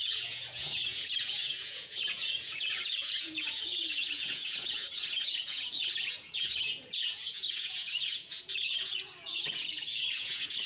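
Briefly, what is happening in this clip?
Many budgerigars chattering and chirping at once, a steady high-pitched chorus that never lets up.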